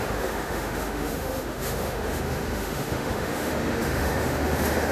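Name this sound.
car engine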